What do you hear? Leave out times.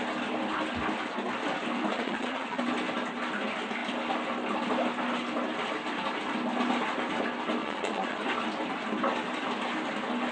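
Bathtub faucet running steadily, water pouring into a filling tub.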